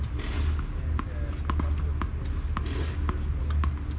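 Tennis balls knocking on a hard court: irregular sharp bounces and racquet strikes, several a second at times, over a steady low rumble.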